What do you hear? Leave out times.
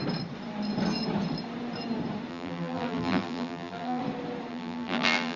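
JCB tracked excavator's diesel engine running, its pitch shifting as the machine works.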